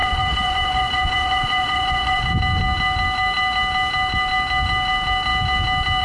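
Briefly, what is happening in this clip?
Level crossing warning bell ringing steadily in rapid, even strokes while the barriers are down, the warning that a train is approaching.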